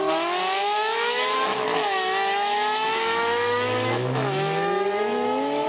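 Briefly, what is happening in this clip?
Ferrari mid-engined V8 supercars, including a 360 Challenge Stradale, accelerating hard away one after another. Each engine note climbs through the revs, drops sharply at a quick upshift and climbs again, many times over.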